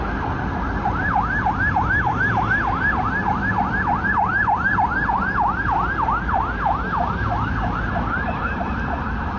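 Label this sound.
police siren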